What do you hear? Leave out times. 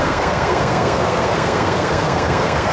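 Shallow river babbling steadily over a stony, gravel bed: an even, unbroken rush of running water.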